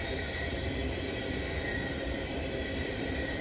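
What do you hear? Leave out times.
Freight train cars rolling past at close range: a steady, loud rumble and clatter of steel wheels on the rails, with a thin high squeal that comes and goes.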